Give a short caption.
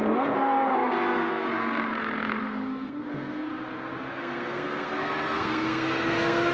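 Audi R8 LMS GT2 race cars' 5.2-litre V10 engines running hard on track, loud throughout, with the pitch breaking and stepping at several quick sequential-gearbox gear changes as the cars pass one after another.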